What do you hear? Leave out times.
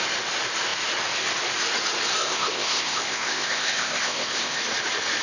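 Loaded coal hopper cars of a freight train rolling past, with the steady noise of steel wheels running over the rails.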